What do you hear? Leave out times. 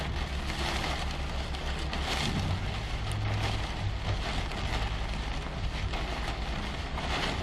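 Heavy storm rain pelting a car's roof and windows, heard from inside the cabin, with a steady low hum from the car underneath.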